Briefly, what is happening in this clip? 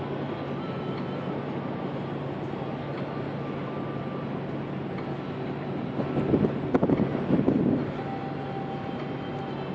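Steady engine drone and running noise heard from aboard a moving vehicle, with a steady low hum underneath.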